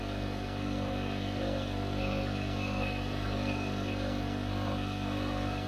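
Small engine of a power crop sprayer running at a steady speed while it sprays pesticide.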